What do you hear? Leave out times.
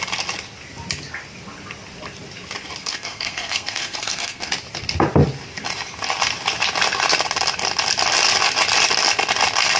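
Plastic seasoning sachets from a pack of instant fried noodles being torn open and squeezed, crinkling and crackling.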